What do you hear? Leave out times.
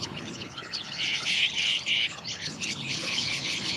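Green bee-eater (Merops orientalis) calling.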